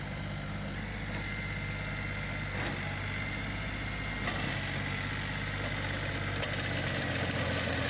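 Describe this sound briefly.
Mahindra OJA 2130 4WD tractor's diesel engine running steadily under load, driving a Shaktiman mini mulcher. Bursts of crackling several times as the mulcher's flails shred dry coconut fronds.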